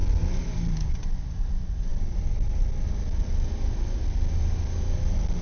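1941 Plymouth's flathead straight-six engine running as the car drives along, heard from inside the cabin as a loud, steady deep rumble of engine and road noise.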